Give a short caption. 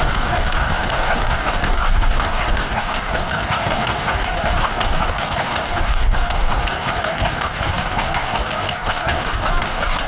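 Vintage hopper-cooled single-cylinder stationary engine running steadily with a fast, even beat.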